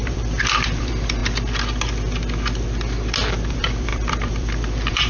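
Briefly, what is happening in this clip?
Light, irregular clicks and taps of small metal parts and pliers against a Stihl 025 chainsaw's plastic housing during hand assembly of the clutch-side brake parts.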